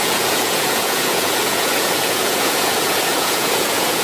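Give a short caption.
Water from a small river waterfall pouring over a smooth rock ledge: a steady, unbroken rush of white water.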